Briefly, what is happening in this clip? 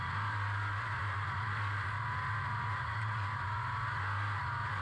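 A 360 sprint car's V8 engine running hard at racing speed, heard from the cockpit as a loud, steady drone that barely rises or falls from lap to lap.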